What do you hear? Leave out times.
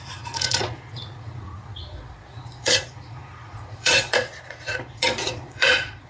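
Metal ladle knocking against the inside of a ceramic soup pot while scooping broth, giving a run of sharp, irregular clinks.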